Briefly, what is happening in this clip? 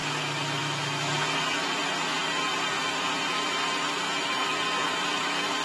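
Yanmar YT333 tractor's diesel engine idling steadily, heard from inside its cab.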